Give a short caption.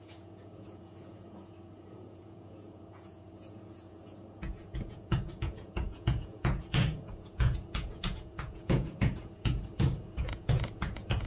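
Hands patting and pressing rounds of baklava dough flat on a wooden table.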